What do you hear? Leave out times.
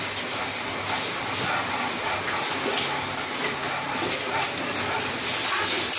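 Hands rubbing and rolling dampened semolina against a tray to form berkoukes grains: a steady gritty swishing.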